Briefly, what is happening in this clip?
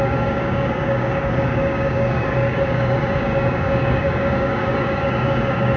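Boeing 767-300 airliner taxiing in with only one of its two jet engines running, a steady whine over a constant rumble.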